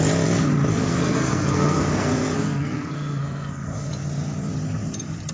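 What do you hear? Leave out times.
Six-cylinder Mitsubishi Fuso 6D diesel engine running, loud and steady.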